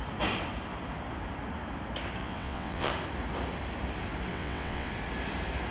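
Steady low rumble of city road traffic, with a few short knocks near the start and about three seconds in.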